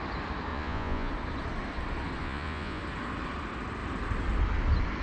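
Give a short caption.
Jet engines of a taxiing four-engined Airbus A340, a steady rumble and hiss.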